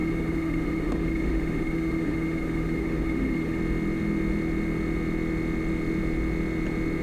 Sound effects > Objects / House appliances
MACHAppl-Blue Snowball Microphone Frigidaire Mini Fridge Or Cooler, Turn On, Run, Off Nicholas Judy TDC
A Frigidaire mini fridge or cooler turning on, running and turning off.
Blue-brand, cooler, run, frigidaire, Blue-Snowball, mini-fridge, turn-on, turn-off